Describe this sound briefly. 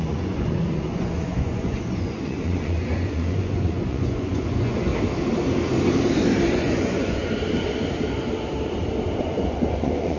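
Class 701 Aventra electric multiple unit departing, its traction motors humming and wheels rumbling along the rails.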